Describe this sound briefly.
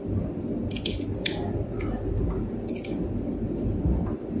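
LEGO bricks clicking as pieces are pressed and snapped together on a small model: about five sharp clicks, several in quick doubles, over a low handling rumble.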